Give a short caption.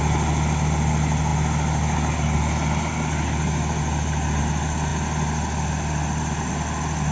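Komatsu D31EX bulldozer's diesel engine running steadily as the machine travels.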